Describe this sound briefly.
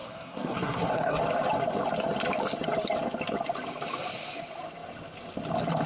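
Scuba diver breathing through a regulator underwater: a hiss on each inhale.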